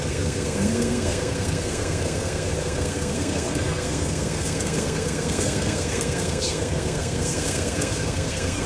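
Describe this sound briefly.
Mercedes-Benz O530 Citaro city bus heard from inside the passenger cabin.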